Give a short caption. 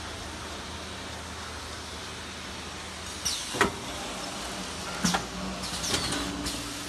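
Toilet-roll packing machine running: a steady mechanical hum with irregular sharp clacks and knocks from its moving parts, a few of them ringing briefly. A low rumble swells in the latter part.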